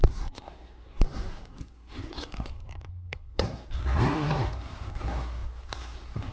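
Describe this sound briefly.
Clicks, scrapes and rustling from motorcycle boot buckles and riding gear being fastened.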